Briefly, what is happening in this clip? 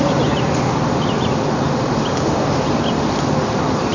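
Steady outdoor background noise with faint, scattered short ticks.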